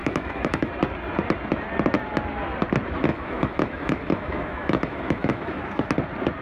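Aerial fireworks bursting overhead: a rapid, irregular string of sharp bangs and crackling pops, several a second, over a steady background din.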